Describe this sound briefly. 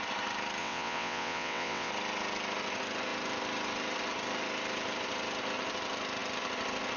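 A motor running steadily, a dense even drone with no breaks.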